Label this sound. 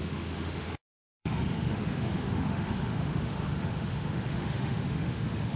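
background noise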